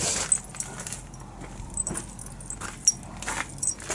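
Light metallic jingling and clicking, in scattered short bursts, mixed with knocks from handling the phone.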